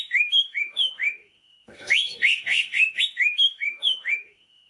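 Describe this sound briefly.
Cucak ijo (green leafbird) singing.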